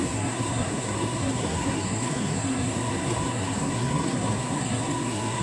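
Hotpoint heat pump tumble dryer running on its anti-allergy cycle, the drum turning with clothes tumbling inside: a steady hum and whir with a thin steady whine, and a faint tick about once a second.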